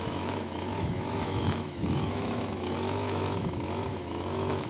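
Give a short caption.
Backpack brush cutter's two-stroke engine running as its cutting line trims long grass.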